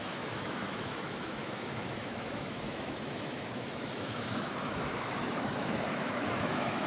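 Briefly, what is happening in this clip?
Mountain valley stream.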